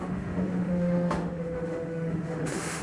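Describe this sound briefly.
Electric railcar of the Grütschalp–Mürren railway rolling slowly over the points into the station.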